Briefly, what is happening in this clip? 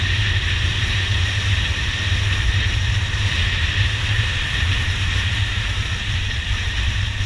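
Motorcycle riding at speed: a steady rush of wind over the microphone with the engine's low drone underneath.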